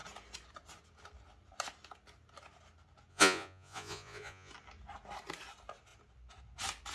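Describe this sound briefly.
Hands opening a small cardboard box.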